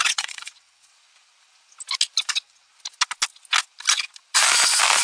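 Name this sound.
jigsaw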